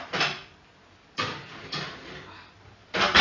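An oven door opened and a baking pan set onto the oven's pulled-out rack: a few knocks and scrapes, the loudest a short clatter near the end.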